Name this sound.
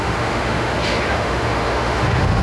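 ambience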